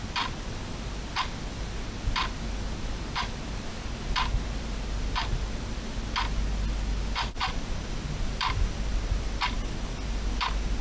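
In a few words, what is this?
clock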